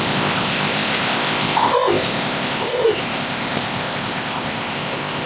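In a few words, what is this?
chicken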